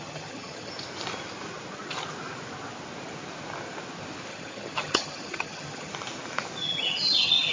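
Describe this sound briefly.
Lowland tropical rainforest ambience: a steady high-pitched insect drone over a background hiss, with scattered clicks and rustles of footsteps and brushed leaves.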